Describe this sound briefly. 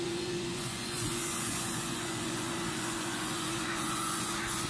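Upholstery-washing vacuum machine running steadily with a constant hum and airy hiss.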